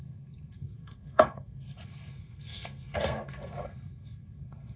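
A man puffing on a tobacco pipe: a sharp click a little over a second in, then a run of short breathy puffs and the blowing out of smoke.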